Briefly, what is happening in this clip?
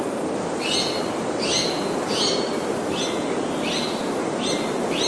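Steady rush of wind through pine trees and grass.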